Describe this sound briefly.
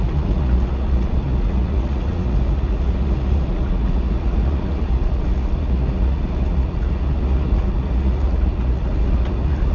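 Steady low rumble and hum inside the cabin of an Airbus A321-211 as it taxis with its CFM56 engines at idle.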